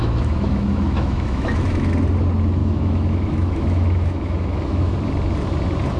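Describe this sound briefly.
Scallop dredger's diesel engine running steadily with a deep hum.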